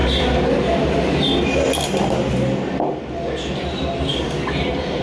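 A few light clicks and clinks, the sharpest about two and a half seconds in, over a steady low hum and faint voices.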